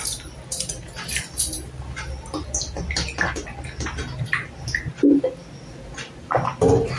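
A person drinking water from a plastic bottle: scattered soft clicks and crinkles of the bottle with wet mouth sounds, and one louder short sound about five seconds in.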